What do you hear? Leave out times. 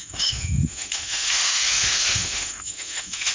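Loose soil being dug and thrown: scattered sharp clicks of grit and small stones and a couple of dull thuds.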